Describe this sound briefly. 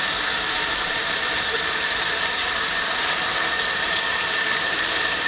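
Steady kitchen noise: a loud, even hiss with a faint high whine under it, unchanging throughout. It could be food frying on the stove or a fan.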